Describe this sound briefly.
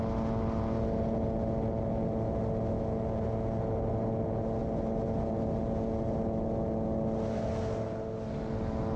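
Paramotor engine and propeller running steadily at cruise, its pitch dipping and rising slightly a few times with the throttle.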